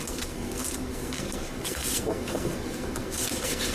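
Sheets of patterned scrapbook paper rustling and sliding as they are leafed through by hand, a string of soft brushes and flicks.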